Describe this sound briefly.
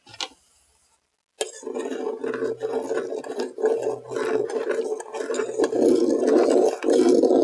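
Metal teaspoon stirring salt into water in a small stainless steel cup, scraping and clinking rapidly against the cup's sides.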